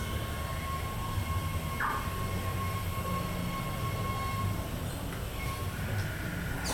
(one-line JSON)
{"title": "Fundación El Boga. Mompós, Bolívar, Colombia - El patio de El Boga", "date": "2022-04-17 14:25:00", "description": "En la tarde, desde una hamaca en el patio colonial, se escuchan los pájaros y los sonidos distantes de carros y música.", "latitude": "9.24", "longitude": "-74.42", "altitude": "20", "timezone": "America/Bogota"}